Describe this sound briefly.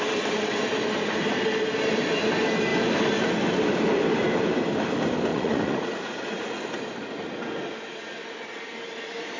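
Freight train's covered hopper cars rolling past at close range, steel wheels running over the rails with a steady high-pitched ringing squeal.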